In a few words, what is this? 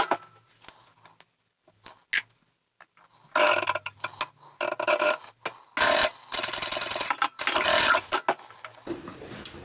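sewing machine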